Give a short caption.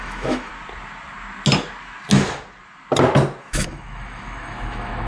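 Sharp metal knocks and clatter at a bench vise: one faint knock.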